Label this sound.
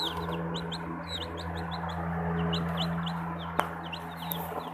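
chicks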